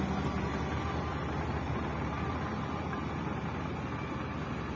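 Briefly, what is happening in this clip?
Heavy diesel engines of mining machinery, a large mining dump truck driving with a bulldozer close by, running with a deep, steady drone.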